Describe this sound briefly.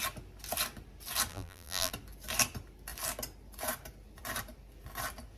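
Chef's knife slicing green bell pepper into thin strips on an end-grain wooden cutting board.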